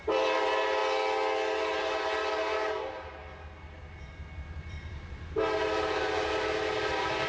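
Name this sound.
train horn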